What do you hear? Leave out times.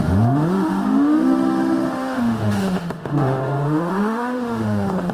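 Rear-wheel-drive rally car engines being driven hard on a stage, the revs climbing and dropping over and over with throttle and gear changes.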